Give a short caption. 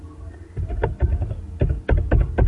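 Computer keyboard being typed on.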